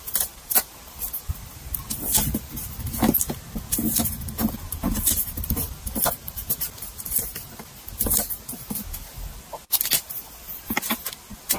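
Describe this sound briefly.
Sticker sheets and paper being handled.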